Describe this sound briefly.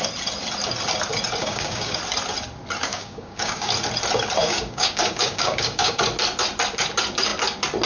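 Wire balloon whisk beating eggs and sugar by hand in a stainless steel bowl.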